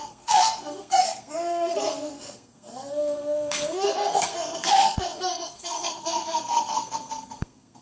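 A baby or small child laughing in several high-pitched bursts with short breaths between them. Two brief clicks are heard in the second half.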